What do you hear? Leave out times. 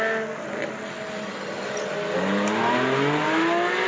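Several performance cars accelerating hard from a standstill, one after another. Each engine's pitch climbs steeply and drops at the gear changes, with engines idling and being revved between the runs.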